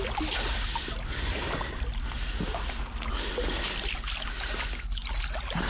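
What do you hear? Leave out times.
Water splashing and sloshing at the water's edge, with scattered knocks and rustles of handling, over a steady low wind rumble on the microphone.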